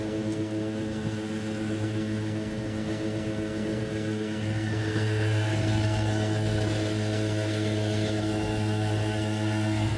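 Modified 5 hp single-cylinder two-stroke Tohatsu outboard running steadily under way, pushing the boat along. The engine note grows a little louder about halfway through.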